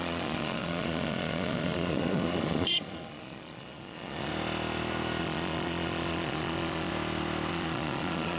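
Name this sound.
motorcycle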